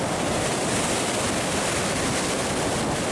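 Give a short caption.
Sea surf washing and breaking against rocks: a steady hiss and rumble of moving water that swells and eases as waves come in.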